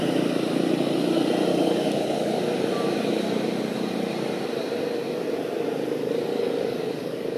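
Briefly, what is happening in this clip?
A motor vehicle's engine running as it passes.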